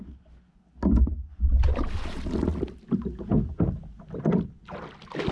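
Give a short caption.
A hooked kingfish (king mackerel) splashing and thrashing at the surface right beside a kayak.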